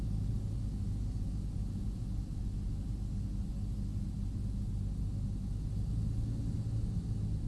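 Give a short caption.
Cessna 172's piston engine and propeller running steadily on final approach, a continuous low drone heard from inside the cockpit, with light air hiss over it.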